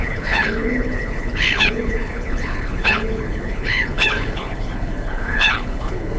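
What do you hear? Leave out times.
A flock of geese honking and calling, with many short calls overlapping.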